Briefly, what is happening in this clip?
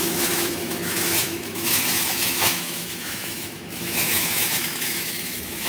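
Thin clear plastic bags crinkling and rustling in irregular bursts as hands dig through flowers packed in them, over a steady low hum.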